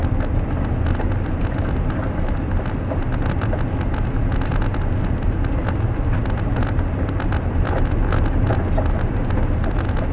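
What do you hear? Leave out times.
A car driving at a steady pace: constant low road and tyre rumble with many faint ticks throughout, picked up by a dash camera.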